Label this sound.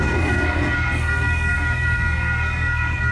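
level crossing bell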